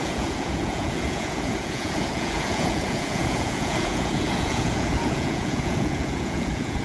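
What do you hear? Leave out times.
Sea surf breaking and washing over shoreline boulders.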